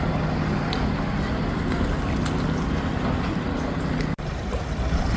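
Boat engine idling steadily in the marina, a low even hum that fades about two and a half seconds in. The sound cuts out abruptly for an instant about three and a half seconds in.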